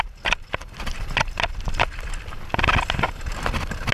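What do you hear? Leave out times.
Mountain bike descending a dirt trail at speed.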